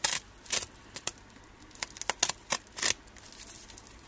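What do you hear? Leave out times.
Utility knife slicing open a plastic mailer lined with bubble wrap.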